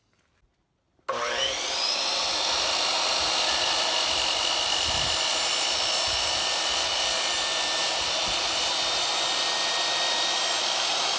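DeWalt compound miter saw switched on about a second in: its motor whine rises quickly to full speed, then runs steadily and loud as the spinning blade is brought down to cut a wooden 1x4 slat.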